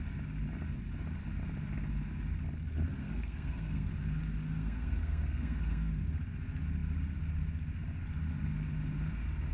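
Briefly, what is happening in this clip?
Toyota Land Cruiser HJ61's 12H-T turbo-diesel straight-six pulling the vehicle along a muddy track, a steady low drone that rises and falls a little with the throttle, heard close by from a camera mounted low on the body near the front wheel, with tyre and wind noise over it.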